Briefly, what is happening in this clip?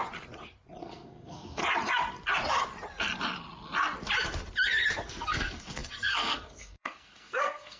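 Dogs barking and yelping in short, irregular bursts as they scuffle with chickens.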